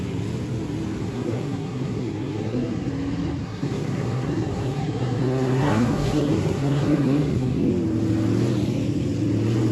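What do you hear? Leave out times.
Several dirt-track sport mod race cars' V8 engines running hard around the oval, the pitch rising and falling as they accelerate and lift.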